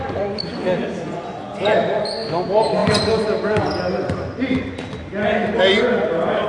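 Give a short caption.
A basketball bouncing on a hardwood gym floor amid players' shouting, echoing in a large gymnasium.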